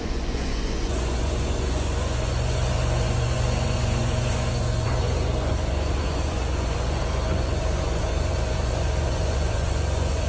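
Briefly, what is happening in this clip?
Truckmount carpet-cleaning wand drawn across carpet, with a steady rush of hot-water extraction suction over a constant low hum from the truckmount machine.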